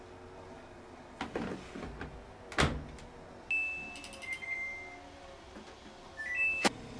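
Dispenser drawer of a front-loading washing machine slid shut with a sharp knock about two and a half seconds in, then the machine's control panel beeping as the cycle is set: a held beep, a lower beep, and near the end a short rising chime ending in a click.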